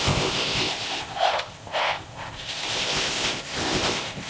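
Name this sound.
paint roller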